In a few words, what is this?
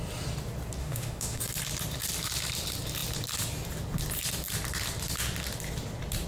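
card pack wrapper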